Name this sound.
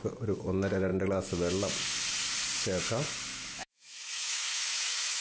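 frying pan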